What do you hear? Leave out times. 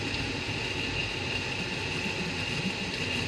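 3D printer at work on a print: a steady fan whine with short low motor tones coming and going as the print head moves.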